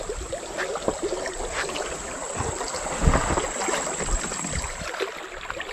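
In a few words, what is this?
river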